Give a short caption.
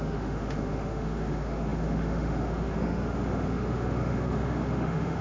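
Truck's diesel engine running while driving, heard from inside the cab as a steady low hum.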